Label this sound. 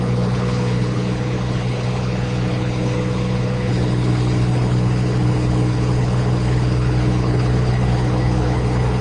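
skid steer engine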